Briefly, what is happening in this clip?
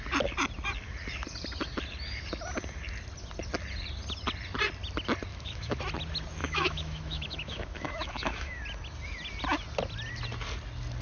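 Mallard hen and ducklings calling while they feed on scattered grain, with many short sharp clicks of bills pecking at the seed.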